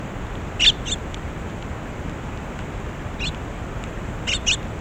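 Eurasian tree sparrows giving short, high chirps, about six in all and faint, with two quick pairs among them.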